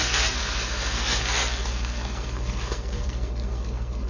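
Plastic bubble wrap crinkling and rustling as it is pulled off a glass bottle. It is loudest for the first second and a half or so, then goes on more faintly.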